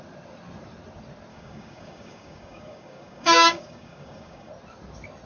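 A bus horn sounds one short, loud blast about three and a half seconds in, over the steady hum of engine and road noise inside the cab of a Volvo B9R coach at highway speed.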